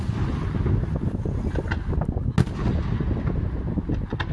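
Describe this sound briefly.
Aerial fireworks display: shells bursting in the sky.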